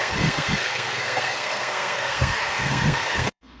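Hand-held hair dryer blowing at close range while a round brush works through the hair: a loud, even rush of air with a faint steady whine in it. It cuts off suddenly about three and a half seconds in.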